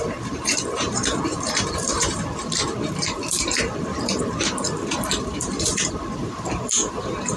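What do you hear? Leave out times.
Close-miked chewing of fried quail and rice, with many small wet mouth clicks and smacks.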